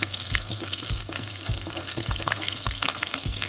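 An egg frying in hot oil in a pan, sizzling steadily with many small crackling pops; a low steady hum runs underneath.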